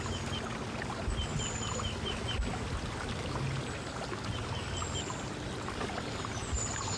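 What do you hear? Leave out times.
Outdoor ambience.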